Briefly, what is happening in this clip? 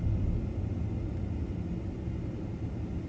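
Steady low rumble of a vehicle driving along the highway: engine and road noise with no change in pace.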